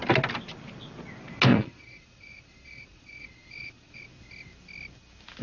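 A car door slams shut about two seconds in, after a few lighter knocks. A regular series of about eight short high chirps at one pitch follows, like crickets, and a thud comes near the end.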